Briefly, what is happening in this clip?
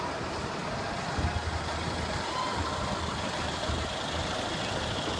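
Diesel engine of a coach bus running as the bus rolls slowly past, a low steady rumble over general street noise.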